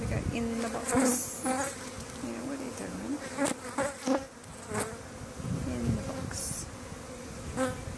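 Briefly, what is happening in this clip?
A mass of honey bees humming steadily with a continuous drone.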